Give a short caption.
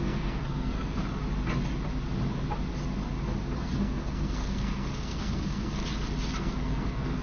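Steady low rumble of a moving sleeper train heard from inside the carriage, with a few faint clicks and rattles.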